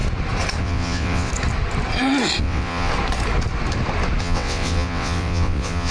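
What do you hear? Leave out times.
Clicks and clatter of a National Panasonic 543 radio cassette recorder's cassette door being opened and a cassette being handled into the deck, over a steady, noisy rumble.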